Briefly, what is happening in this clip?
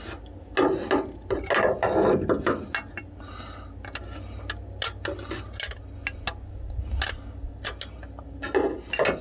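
Wrench clicking and clinking on a starter's top mounting bolt as it is tightened a little at a time: irregular sharp metallic ticks and taps, with a few louder knocks.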